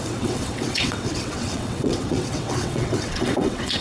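Dry-erase marker writing on a whiteboard: faint, a handful of short strokes.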